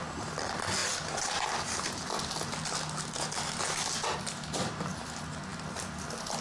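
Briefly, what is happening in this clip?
Foil wrappers of hockey trading-card packs crinkling and tearing in irregular bursts as the packs are handled and ripped open.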